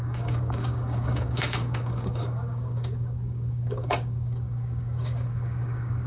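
A few small clicks and rustles of makeup being handled during lip lining, over a steady low hum.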